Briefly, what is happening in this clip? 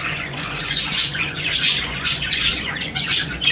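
A small bird held in the hand squawks shrilly and rapidly over and over: distress calls while a diseased, ingrown feather mass is being picked out of its wing.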